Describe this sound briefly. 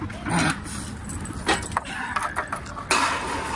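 Steel plates and utensils clinking and clattering in short irregular knocks.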